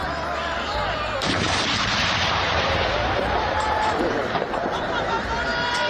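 An artillery field gun firing a single salute round about a second in: a sudden loud report that rumbles away over the next second or two.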